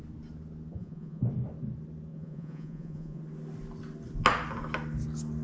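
Kitchen handling sounds: vegetables laid on a wooden cutting board and a ceramic plate set down on a stone counter. A few light knocks, then a sharp knock about four seconds in, over a steady low hum.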